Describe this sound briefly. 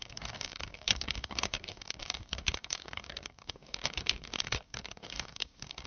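Plastic poly shipping mailer crinkling and rustling under the fingers right at a microphone, with quick scratches and taps on the plastic.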